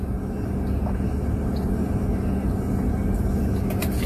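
Car engine idling, heard from inside the cabin as a steady low rumble with a constant hum.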